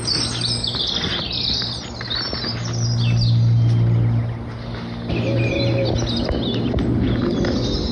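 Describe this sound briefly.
Small birds chirping and twittering throughout, over a steady low hum.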